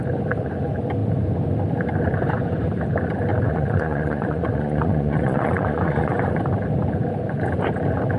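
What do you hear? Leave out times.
Tyres of a battery-powered two-wheeler rolling steadily over a packed dirt forest road, a continuous rumble, with a steady thin whine from its electric motor running at constant speed.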